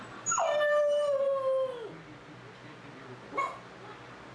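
Labrador puppy howling: one long howl about half a second in that drops in pitch, holds for about a second and a half, then falls away, followed by a short cry about three and a half seconds in and another at the end. The puppy is crying out in distress at being left alone.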